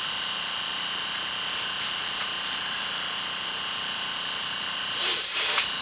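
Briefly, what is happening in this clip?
A steady, high-pitched whine made of several fixed tones.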